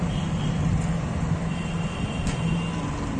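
Steady background hum of road traffic and vehicle engines, with a faint, thin high tone lasting about a second just past the middle.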